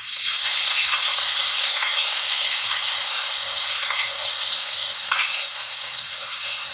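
Dried Medan anchovies (ikan teri) sizzling in shallow hot oil in a wok, just tipped in: a steady hiss with scattered small crackles.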